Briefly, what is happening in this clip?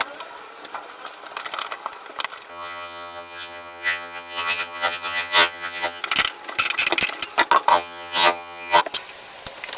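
Irregular metal clinks and rattles of threaded-rod clamps and their nuts being handled on a glued-up wooden board.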